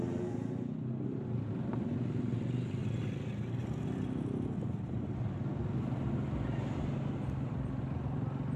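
Street traffic: car and motorcycle engines running steadily, with vehicles passing close by and one engine's pitch sweeping at the start.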